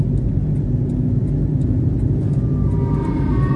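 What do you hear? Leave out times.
Steady road and engine rumble heard inside a moving car.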